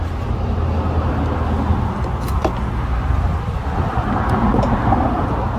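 A few light metallic clicks and one sharper tap about two and a half seconds in, as the yoke and U-joint of a Jeep TJ rear drive shaft are handled and turned on a wooden block, over a steady low background rumble.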